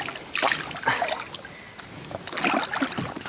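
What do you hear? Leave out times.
Wels catfish thrashing in the water against the side of an inflatable boat as it is grabbed by hand to be landed.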